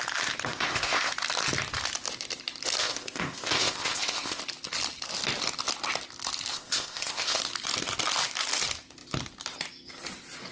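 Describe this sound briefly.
Maoam Bloxx candy wrapper being crinkled and torn open by hand.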